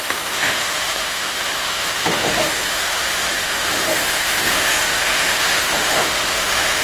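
Sliced onions, carrots and peppers sizzling steadily in oil in a frying pan, stirred with a wooden spoon that scrapes and knocks against the pan now and then.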